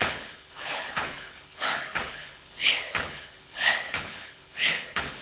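Jump squats: trainer-clad feet landing on a tiled floor about once a second, each landing a short thud, alternating with a forceful breath out.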